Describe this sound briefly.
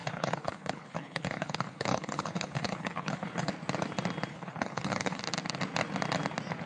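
Fireworks finale: a dense, rapid barrage of aerial shell bursts, bang after bang with crackle between them and no break.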